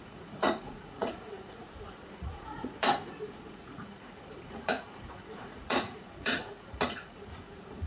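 A metal fork clinking against a dinner plate while eating: about seven sharp, irregular clinks, the loudest two close together about five and a half seconds in.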